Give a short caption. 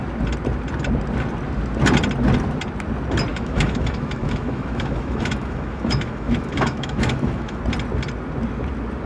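A vehicle driving slowly, heard from inside the cab: a steady low engine and road rumble with frequent small clicks and rattles.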